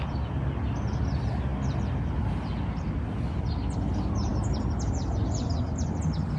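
Small birds chirping in quick, high, short notes, most densely in the second half, over a steady low background hum.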